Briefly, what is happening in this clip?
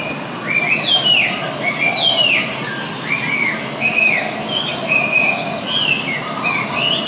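Dawn chorus.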